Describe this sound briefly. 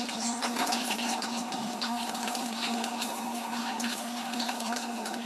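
Pieces of food tipped from a plastic container into a pot of hot water: faint scattered clicks and patter.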